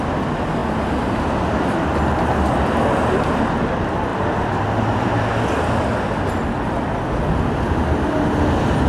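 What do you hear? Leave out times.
City street traffic: a steady wash of road noise and engine hum from passing cars and taxis.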